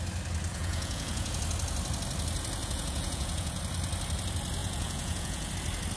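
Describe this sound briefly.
Car engine idling close by: a steady low rumble.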